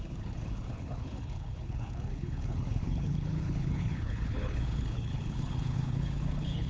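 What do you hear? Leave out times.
Busy roadside street noise: a steady rumble of traffic with a few short horn toots, and voices in the background.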